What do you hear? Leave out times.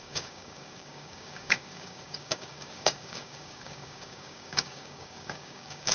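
Knitting needles clicking faintly and irregularly as stitches are worked, a handful of short ticks over near silence.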